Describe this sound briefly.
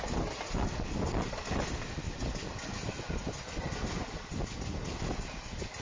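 Indian Railways passenger coaches rolling past at speed close by, with a continuous rumble and the wheels clattering on the rails.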